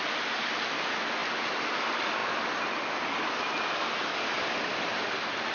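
Steady rushing of sea water and waves, an even hiss with some wind; no ship's engine stands out.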